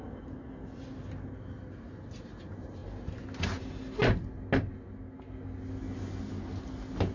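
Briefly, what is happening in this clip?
Deck locker hatch lids on a yacht being handled.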